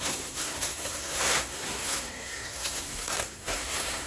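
Rustling and handling noises as items are rummaged through and picked up, with several brief rustles and scrapes.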